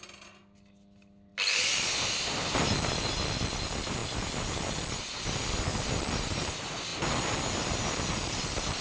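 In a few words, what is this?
angle grinder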